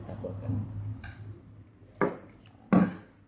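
Sharp clicks and knocks of the Lunatik Taktik Extreme iPhone 5 case's aluminium and rubber parts being handled and pulled apart. There are three, a faint one and then two louder ones about half a second apart near the end, the last the loudest.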